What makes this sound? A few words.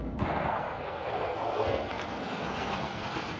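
jet engine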